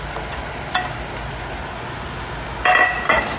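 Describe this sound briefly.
Crispy fried pork pieces tumbling into a sizzling pan of sautéed vegetables and sauce, stirred with a slotted spatula that scrapes and knocks against the pan.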